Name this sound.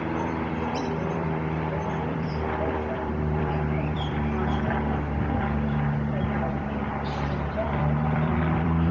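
ambient hum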